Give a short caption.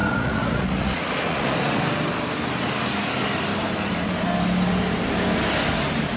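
Hot oil bubbling and sizzling in a frying pan, over the low rumble of passing road traffic.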